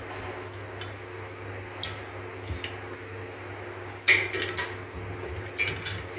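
Light metal clicks and knocks from the parts of a hand-operated bucket grease pump being handled during reassembly: the steel pump tube with pliers clamped on it, and the follower plate. The loudest clank comes about four seconds in, with smaller clicks after it.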